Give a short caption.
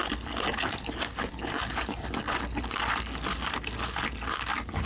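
Close-miked eating: wet chewing and crunching with many sharp little clicks throughout.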